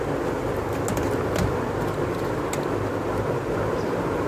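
Small plastic clicks and taps from handling a laptop LED panel's display cable connector: a few scattered clicks, the loudest about a third of the way in, over a steady low background hum.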